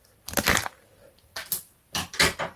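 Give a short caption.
Foil booster pack crinkling and crackling in the hands as it is opened. A dense run of crackles comes first.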